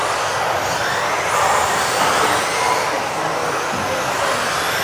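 Several electric off-road RC cars racing around the track: a steady wash of motor and tyre noise with high-pitched motor whines rising and falling as the cars speed up and slow down.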